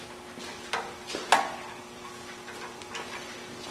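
Three light metallic clicks in quick succession about a second in, as the clamp of a dial indicator stand is tightened with a hand tool on the engine block, over a faint steady electrical hum.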